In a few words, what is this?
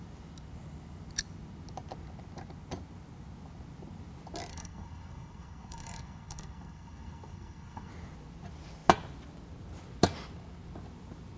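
ratchet wrench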